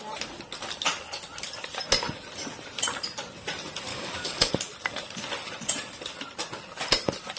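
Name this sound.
cardboard tubes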